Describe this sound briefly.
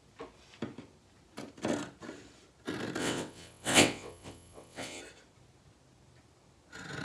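Fabric scissors snipping through two layers of cotton-linen panel with fused interfacing, cutting out corner squares in several runs of short snips with pauses between.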